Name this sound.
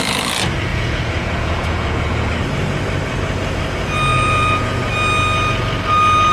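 backup alarm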